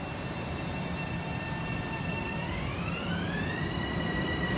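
Metro-North electric multiple-unit train pulling out of the station, its traction motors giving a steady whine over a low rumble. About two and a half seconds in the whine rises in pitch as the train picks up speed, then levels off at the higher note.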